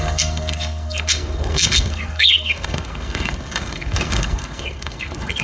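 Budgies bathing in a shallow water dish: short bursts of wing-fluttering, with chirps between them.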